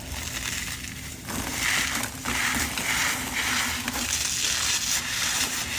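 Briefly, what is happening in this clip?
Packed powder being crushed, a crisp crunching.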